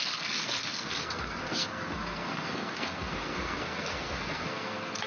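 Steady sizzling hiss of a foil-wrapped packet of salmon and vegetables cooking on a griddle over a portable gas stove, with some low irregular thuds under it.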